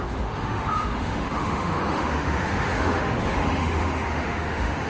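City street traffic: cars and motorbikes passing on a busy avenue, a steady wash of road noise.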